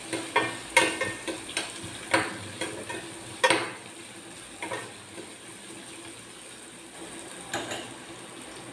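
A steel spoon scrapes and clinks against a stainless steel pan as chopped shallots are stirred in hot oil, over a steady frying sizzle. The strokes come thick in the first half, then thin out to one more scrape a little past the middle, leaving mostly the sizzle.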